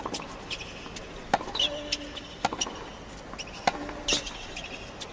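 A tennis rally on a hard court: a racquet strikes the ball five times, about once every second and a bit, as the two players trade shots. Short squeaks of tennis shoes on the court come between the hits.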